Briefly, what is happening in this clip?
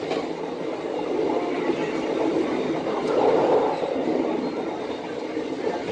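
Train running along the rails at about 80–85 km/h, heard from on board: a steady rumble of wheels on track with occasional sharp wheel clicks.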